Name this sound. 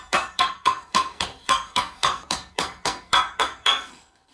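blacksmith hammer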